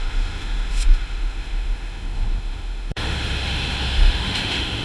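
Road traffic passing on a street, a steady low rumble of vehicles; about three seconds in the sound changes abruptly and carries on as a fuller traffic noise.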